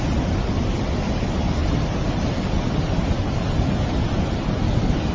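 Fast, muddy floodwater of a swollen river rushing past in a steady, loud rush of water.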